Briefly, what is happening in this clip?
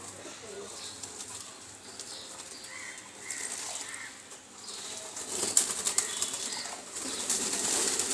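A flock of domestic pigeons flapping and fluttering their wings, in irregular bursts, with many small clicks scattered among them.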